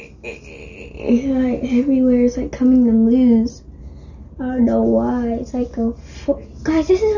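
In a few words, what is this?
voice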